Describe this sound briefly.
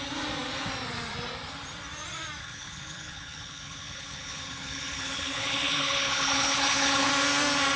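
FPV racing quadcopter's electric motors and propellers whining as it flies, the pitch rising and falling with the throttle.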